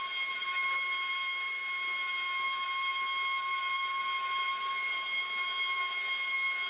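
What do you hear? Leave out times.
Gas torch burning, a steady hiss with a constant high-pitched whistle that does not change.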